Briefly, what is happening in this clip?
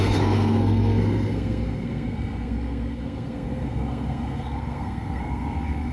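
Diesel multiple unit (Alstom Coradia LINT) running past at close range.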